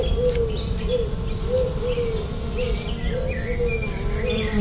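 Honeybees buzzing at lemon blossoms, a low hum that wavers up and down in pitch, with small songbirds chirping and trilling in the background.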